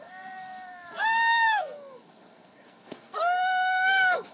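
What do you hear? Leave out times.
Long, high-pitched shouted calls from people.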